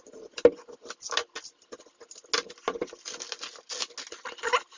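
Plastic cling film crinkling and crackling as it is pulled off laser-cut MDF kit sheets, in many short irregular rustles. Near the end a wavering, squeaky pitched sound sets in.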